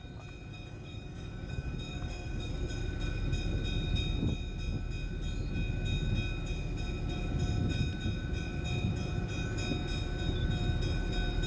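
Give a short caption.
Multi-tone air horn of an approaching streamlined stainless-steel passenger diesel locomotive, sounding two long blasts, a short one and a long one: the grade-crossing signal.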